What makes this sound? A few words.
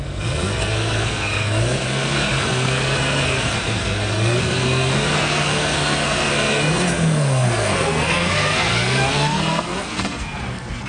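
car engine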